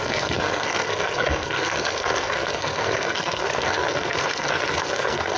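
Cast-iron potjie pot of vegetables sizzling and bubbling over an open wood fire, a steady crackle of many small ticks.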